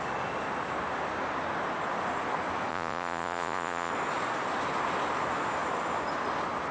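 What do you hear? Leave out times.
Steady road traffic on a wide city avenue: an even rush of car engines and tyres.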